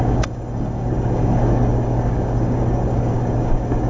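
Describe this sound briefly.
A steady low hum.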